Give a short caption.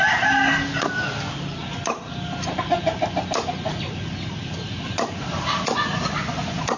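Heavy cleaver chopping through crispy fried pork belly onto a wooden chopping board.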